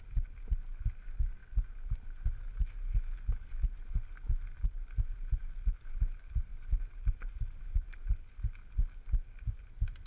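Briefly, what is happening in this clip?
Mountain bike riding noise picked up by a chest-mounted action camera on a dirt-trail climb.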